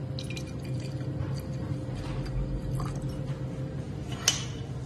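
Brandy poured in a thin stream into a glass snifter, a faint trickling with small ticks, over a steady low hum. A sharp click comes about four and a half seconds in.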